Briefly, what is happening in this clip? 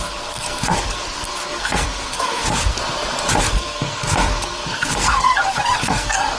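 Kitchen knife chopping vegetables.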